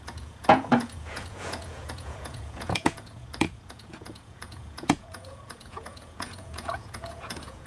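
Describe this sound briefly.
Small solar Stirling engine running with rapid, regular light ticking from its crank and linkage, still turning on stored heat after coming off its heat source.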